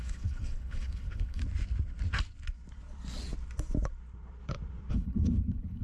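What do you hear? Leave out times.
Microphone cable being handled and its XLR connector plugged into a Shure Beta 58A.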